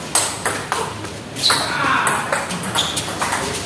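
Table tennis ball being struck back and forth in a doubles rally: a quick series of sharp clicks as it hits the paddles and the table.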